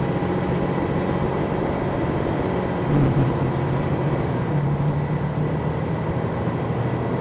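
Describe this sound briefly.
Detroit Diesel Series 60 diesel engine of a 2002 MCI D4000 coach heard from on board, running steadily.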